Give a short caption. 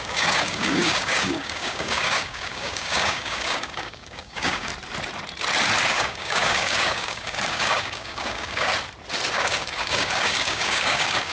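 A bag crinkling and rustling in irregular bursts as a horse plays with it.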